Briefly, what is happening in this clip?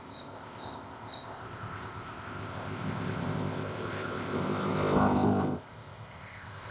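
Ford Fiesta rally car's engine approaching at full throttle, its note climbing and getting louder.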